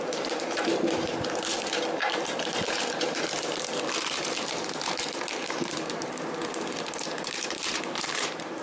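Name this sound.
plastic film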